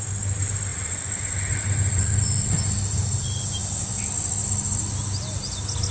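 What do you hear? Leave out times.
Insect chorus: a steady high-pitched trill, over a low hum.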